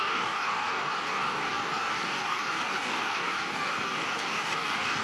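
Large stadium crowd cheering a goal, a steady dense wall of noise that holds at an even level.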